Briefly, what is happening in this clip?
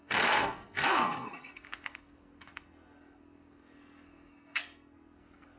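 Pneumatic impact wrench fired in two short, loud bursts on a wheel's lug nuts.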